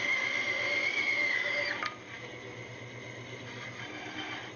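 Bandsaw blade cutting through the end of a turned wooden mallet head, a steady high whine over the saw's motor hum. About two seconds in the cut goes through with a click and the saw runs on freely, quieter.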